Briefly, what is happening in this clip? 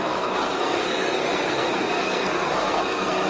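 Small engine of a ride-on pesticide sprayer running steadily while it drives the spray pump during spraying, with a steady high whine on top.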